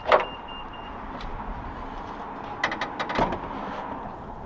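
Car handling noises, such as a door or latch: a sharp click near the start, followed by a short, faint, broken high beep, then a flurry of clicks and knocks about three seconds in.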